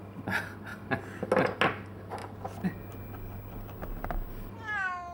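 Several sharp knocks of wooden chess pieces on a board, the loudest about one and a half seconds in, then a cat meowing once near the end: a call of about a second, falling in pitch.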